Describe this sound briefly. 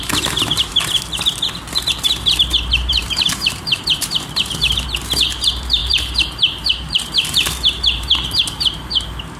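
Four-day-old chicks peeping.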